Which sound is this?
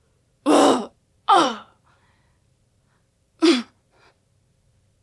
Sound effects > Human sounds and actions
Henchman #7 Fight Vocalizations
Send us what you use it in! We'd love to see your work. Check it out here!
combat, enemy, fighting, gasp, goon, Henchman, punch, thug